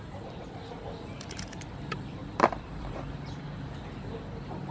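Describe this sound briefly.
Kitchen scissors snipping through the shells and whiskers of big river prawns.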